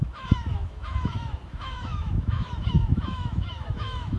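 Gulls calling over and over, many short overlapping cries, over a low, uneven rumbling noise.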